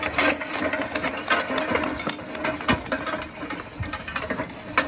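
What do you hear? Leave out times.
Metal drag sled scraping and rattling over dirt and gravel as it is pulled along, a continuous rough scrape full of small knocks.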